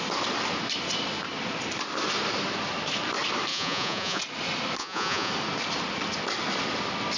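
Tennis balls being struck and bouncing during a drill: a string of sharp pops at irregular intervals, the loudest about five seconds in, over a steady hiss of background noise.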